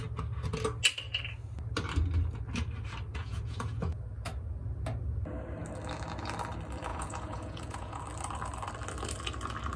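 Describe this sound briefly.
Water poured from a plastic bottle into an electric kettle.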